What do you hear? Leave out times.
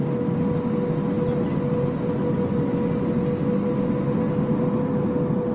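Airbus A320 cabin noise heard from a window seat over the wing during the landing approach.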